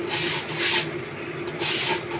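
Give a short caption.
Hand scraping or filing along the edge of a melamine-faced particle board door.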